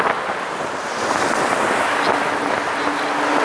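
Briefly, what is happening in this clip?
Wind buffeting the microphone of a camera mounted on a moving recumbent trike, over road noise from the trike along a busy road.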